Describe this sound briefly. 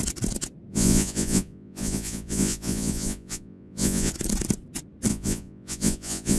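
Computer keyboard typing: rapid runs of keystroke clicks in bursts.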